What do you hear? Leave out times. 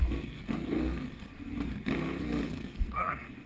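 KTM 990 Adventure's V-twin engine pulling at low revs over rocky ground, the revs rising and falling.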